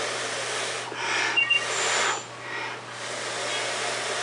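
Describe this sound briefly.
A person blowing by mouth onto wet fluid acrylic paint on a canvas to push it outward into a bloom.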